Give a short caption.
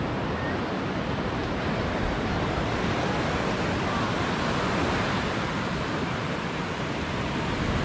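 Steady, even rush of Baltic Sea surf, mixed with wind.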